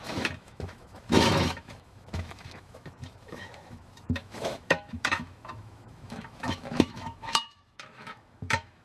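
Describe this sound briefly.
Steel pry bars clinking, knocking and scraping against a steel wheel rim as they are levered around the tire bead to work the tire off the rim.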